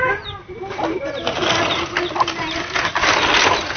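Dry branches and dried palm fronds rustling and crackling as they are pulled from a brush pile by hand, loudest about three seconds in. A bird calls near the start.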